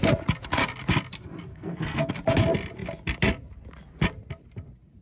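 Handling noise of a phone camera being gripped and repositioned by hand: a quick run of clicks, knocks and scrapes, ending with one sharp knock a little over three and a half seconds in.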